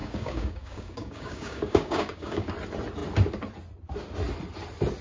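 Cardboard box being opened and handled: the lid and flaps scraping and rustling, with a few light knocks.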